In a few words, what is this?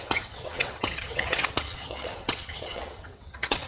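pistol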